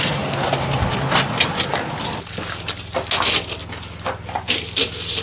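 Footsteps on a gritty concrete floor with a few light knocks and scrapes, the sharpest ones coming in a cluster near the end.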